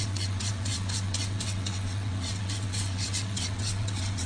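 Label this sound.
whisk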